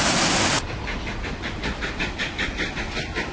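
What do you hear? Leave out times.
A waterfall's falling water rushing loudly and steadily at close range.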